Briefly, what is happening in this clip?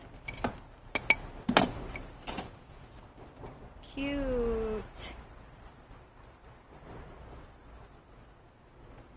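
A small hand scoop digging potting soil out of a metal bucket and tipping it into a ceramic pot: a run of scrapes and clinks against the bucket and pot.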